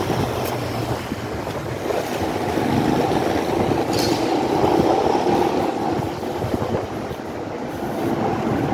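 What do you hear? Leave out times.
City street traffic.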